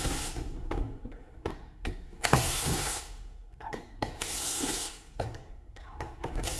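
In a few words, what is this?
cordless drill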